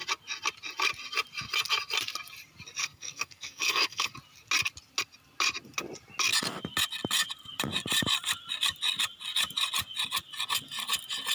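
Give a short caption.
Large knife blade shaving down the edge of a wooden board: a fast run of short scraping strokes, with brief pauses between runs.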